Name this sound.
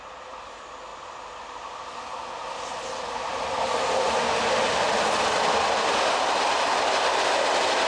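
train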